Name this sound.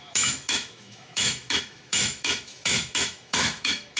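hammer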